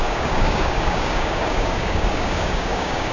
Soundscapes > Nature
Wind, Distant Sea, Palm Leaves, Birds
birds, Distant, field-recording, italy, leaves, nature, Palm, sand, Sea, soundscapes, wind